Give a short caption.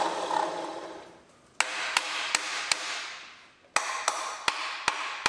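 Rusty starter motor on a Mercruiser 302 V8 whirring in three bursts, each winding down when it is cut off.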